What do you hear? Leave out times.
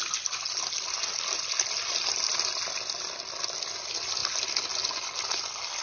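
Evapo-Rust rust remover pouring in a steady stream from a bottle into a plastic bucket, splashing over a rusty two-barrel carburetor.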